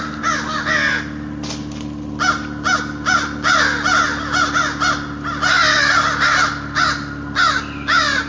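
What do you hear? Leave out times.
A flock of crows cawing hard together while mobbing a barn owl perched in a tree overhead.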